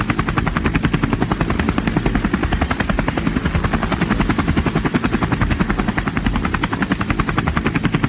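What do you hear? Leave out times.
DJI Phantom quadcopter's motors and propellers buzzing steadily in flight, a low, fast-pulsing drone heard from the camera on board.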